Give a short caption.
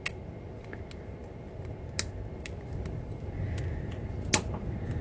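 Side cutters snipping the excess component leads off a freshly soldered circuit board: a scattered series of sharp clicks at irregular spacing.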